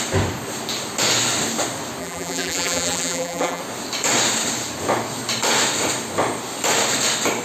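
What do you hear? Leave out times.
Hands pressing and rubbing on a person's back through clothing during a manual back treatment.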